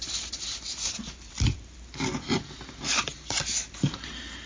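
Stack of cardboard baseball trading cards being handled and shuffled through the hands, cards sliding and rubbing against each other with light flicks and clicks, and two dull thumps, one about one and a half seconds in and one about four seconds in.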